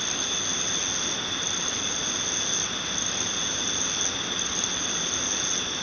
Iracambi - setled night
recorded at Iracambi, a NGO dedicated to protect and grow the Atlantic Forest